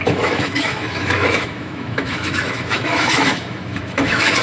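Metal spoon stirring a soupy pork stew in a metal pot, scraping against the pot's side and bottom in a few irregular strokes as salt is stirred in.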